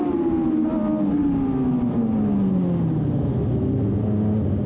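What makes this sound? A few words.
race car engine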